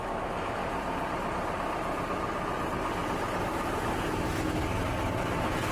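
Steady hum of a motor vehicle engine running in the background, growing a little louder about halfway through, with a couple of faint clicks near the end.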